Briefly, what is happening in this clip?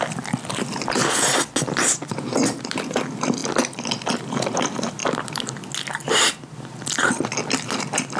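Close-miked wet chewing and lip-smacking of a cheese-sauce-covered chili cheese dog: a dense run of sticky clicks and smacks.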